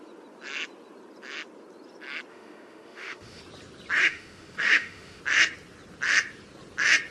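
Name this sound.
duck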